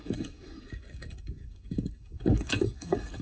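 Handling noise from a plastic quick clamp and a block of timber on a wooden bench: light scattered clicks and rustles, then a cluster of sharper knocks about two to three seconds in.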